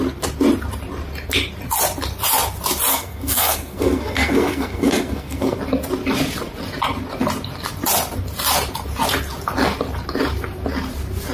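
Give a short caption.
Two people biting into and chewing chocolate bars.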